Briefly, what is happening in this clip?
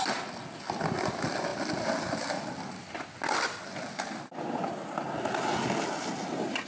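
Skateboard wheels rolling on concrete, broken by several sharp wooden clacks of the board being popped and landing, across a few short clips.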